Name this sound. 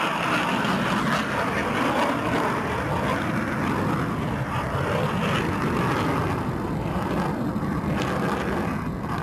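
jet engine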